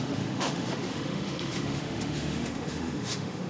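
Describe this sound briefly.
Scattered light crinkles and scratchy rustles of a thin plastic bag being handled by a young monkey, over a steady background hum.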